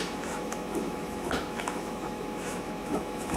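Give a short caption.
A kitchen knife cutting feta cheese into cubes.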